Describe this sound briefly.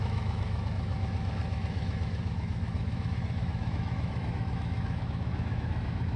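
BNSF freight train passing: a steady low rumble from the diesel locomotives and the wheels on the rails.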